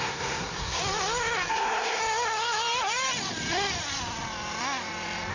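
Small engine of a radio-controlled off-road buggy revving up and down as the car is driven, its high pitch climbing and dropping again and again with the throttle.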